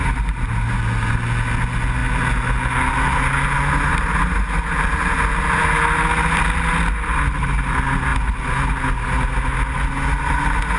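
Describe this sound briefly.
Racing go-kart engine heard from on board, running hard and loud without a break, its pitch rising and falling over and over as the kart speeds up and slows around the circuit.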